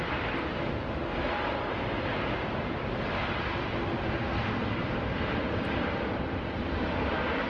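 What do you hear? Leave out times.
Twin GE90 turbofans of a Boeing 777-200ER at takeoff thrust during the takeoff roll: a loud, steady jet noise.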